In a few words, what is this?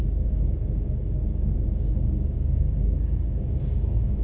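traffic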